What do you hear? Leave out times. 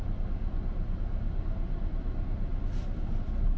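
Inside a city bus: the engine rumbles steadily at idle while the bus waits at a signal.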